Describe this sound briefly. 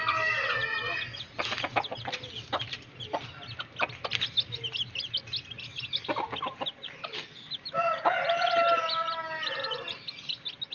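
Chickens.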